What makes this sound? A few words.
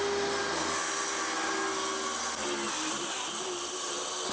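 circular saw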